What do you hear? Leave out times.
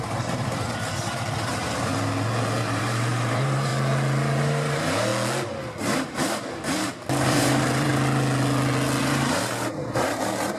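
Monster truck engine revving hard, its pitch climbing in steps and dropping back several times as the truck drives up onto a row of scrap cars, over a loud rushing noise.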